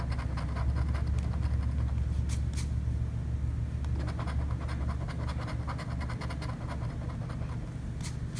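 Coin scratching the coating off a paper scratch-off lottery ticket in quick, repeated strokes, busiest in the first half.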